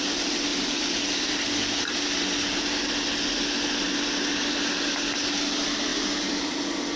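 Chicken and turkey sausage with vegetables sizzling steadily in an electric grill pan set to 350°F, with a steady low hum underneath.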